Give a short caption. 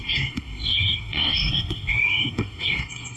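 Many small birds chirping in a continual stream of short, quick, overlapping notes, played faintly from a bird video through a monitor's speakers.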